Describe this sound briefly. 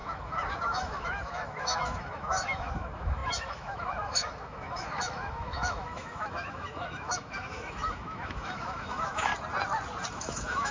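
A large flock of Canada geese on the water honking continuously, many calls overlapping.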